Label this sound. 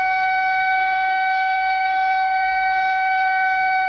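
siren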